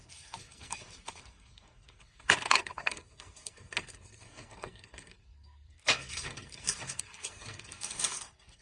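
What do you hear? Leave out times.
Dishes being washed by hand in basins: plates, bowls and metal pots clinking and clattering against each other in irregular bursts, with hands working in soapy water.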